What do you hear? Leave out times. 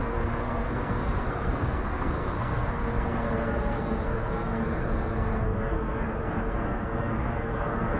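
Trek Farley 5's 5-inch fat tires humming on pavement at riding speed: a steady drone at an even pitch, over wind rushing across the microphone.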